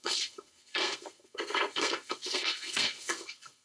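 Rustling and crinkling of vinyl record sleeves and packaging being handled, in irregular bursts, with a sharp tap about three seconds in.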